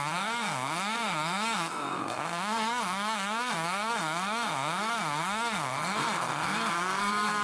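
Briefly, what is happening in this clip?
Two two-stroke chainsaws rip-sawing a log of ulin (Bornean ironwood) lengthwise, both running at high speed.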